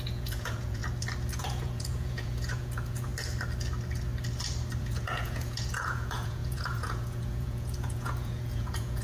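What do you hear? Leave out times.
A puppy crunching dry kibble from a bowl.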